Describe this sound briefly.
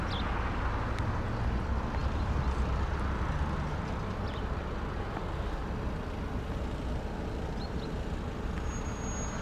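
Steady low rumble of motor vehicle noise.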